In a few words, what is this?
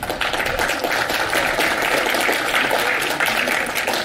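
applause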